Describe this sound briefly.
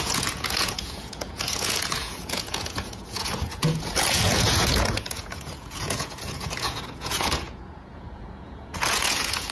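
Brown paper bakery bag crinkling and rustling as it is handled and opened, in several bursts.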